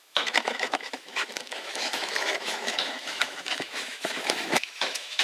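Paint roller rolling RedGard waterproofing membrane onto a cement-board floor: a dense crackling of many quick clicks, starting a moment in.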